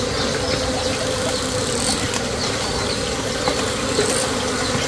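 Honeybees buzzing faintly and steadily around their hive.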